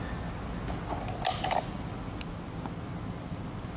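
A quick cluster of sharp clicks about one and a half seconds in, followed by two softer clicks and a faint one a little later, over a steady low hum.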